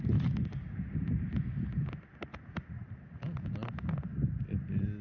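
Wind buffeting the microphone as a loud, uneven low rumble, with scattered sharp clicks throughout and a short low hum near the end.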